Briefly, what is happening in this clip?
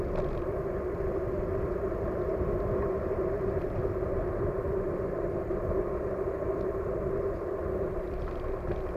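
Steady rumble of wind and road noise on a camera mounted on a moving e-bike, with a constant low hum underneath.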